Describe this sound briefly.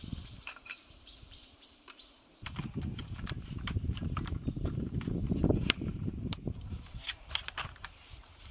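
Segmented metal tent poles clinking and ringing as the bundled sections are handled and pulled apart, with sharp clicks as the sections are fitted together.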